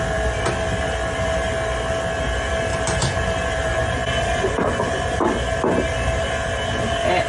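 Stand mixer with the paddle attachment running steadily, beating Swiss meringue buttercream as peanut butter is added: a steady motor whine. A few sharp knocks from a spatula tapped against the mixing bowl come about three seconds in and again around five to six seconds in.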